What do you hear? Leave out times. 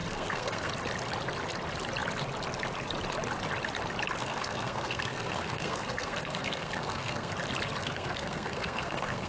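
Waterfall: a steady, even rush of falling water.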